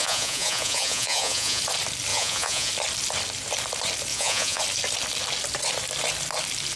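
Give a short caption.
Cybister diving beetles frying in a steel wok, a steady sizzle full of many sharp pops and clicks, with a metal spatula stirring them in the pan.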